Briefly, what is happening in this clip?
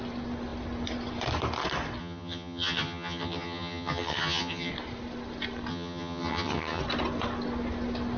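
Cooked lobster tail shells being split with a big knife.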